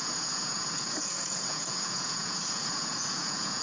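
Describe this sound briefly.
Steady high-pitched drone of insects in forest trees.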